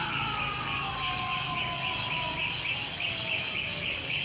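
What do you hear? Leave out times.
Motorcycle anti-theft alarm (FOX system) wailing: a loud, high, rapidly pulsing siren set off when the armed bike is pushed.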